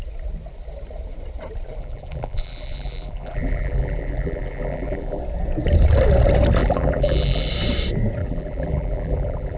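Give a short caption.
Scuba diver breathing through a regulator underwater.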